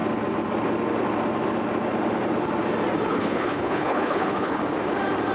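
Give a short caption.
4x4 SUV engine running steadily under load as the vehicle drives off-road and climbs a steep dirt bank.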